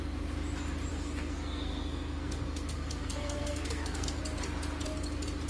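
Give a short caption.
A vehicle engine idling with a steady low drone.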